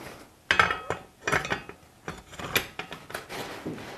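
Irregular metallic clicks and clinks as an Arca-Swiss rail platform is slid onto a rifle chassis's Arca-Swiss forend rail.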